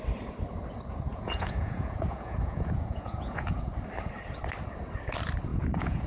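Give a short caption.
Footsteps on broken concrete and loose rubble, with a few sharp clicks of debris underfoot, over a steady rumble of wind on the microphone.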